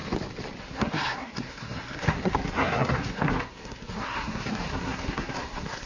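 Specialized Turbo Levo electric mountain bike descending a rocky, leaf-strewn trail: tyres crunching and knocking over stones, with the bike clattering at each impact in an irregular run of knocks.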